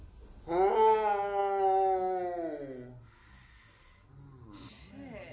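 A woman's loud, drawn-out cry of pain, starting suddenly about half a second in and lasting about two and a half seconds, sliding down in pitch as it fades, as the piercing needle is pushed through her nostril.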